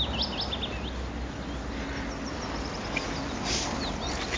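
Outdoor ambience: a small bird chirping a quick run of short falling notes at the start, with fainter chirps later, over a steady low rumble.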